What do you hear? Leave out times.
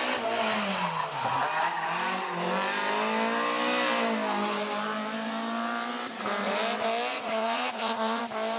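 Rally cars driven flat out one after another, their engines held at high revs with sharp rises and drops at gearchanges and lifts.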